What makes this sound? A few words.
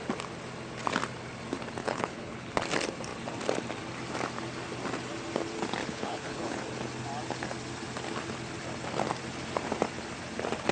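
car engine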